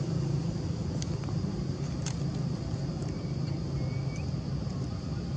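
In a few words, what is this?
vehicle engine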